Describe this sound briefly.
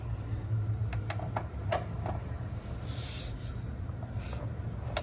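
A few sharp clicks from a ratchet wrench turning the transmission pan's torque-to-yield bolts through their final 180 degrees, over a low steady hum.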